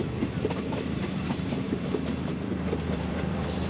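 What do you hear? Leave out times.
Train of passenger coaches rolling past close by, wheels clacking over the rail joints with a dense rattle.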